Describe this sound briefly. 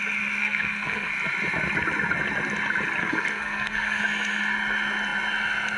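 Underwater noise recorded on a scuba dive: a steady watery hiss with faint steady tones, broken a couple of times by short gurgling bursts of exhaled regulator bubbles.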